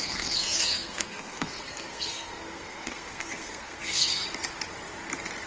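A black plastic mailer bag crinkling and scratching as it is cut along its taped edge with a box cutter and pulled open, in several short rustling bursts with a few sharp clicks.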